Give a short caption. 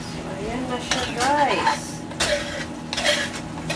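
A spoon scraping and clicking against a non-stick frying pan as coconut milk is stirred, the milk sizzling and bubbling as it is cooked down into a topping.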